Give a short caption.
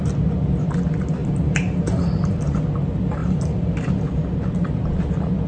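Eating at a table: chewing with scattered small sharp clicks and taps from crackers and forks on plates, over a steady low hum.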